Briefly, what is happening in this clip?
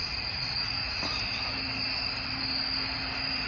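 A steady, high-pitched chorus of night insects, like crickets, with a faint low hum underneath.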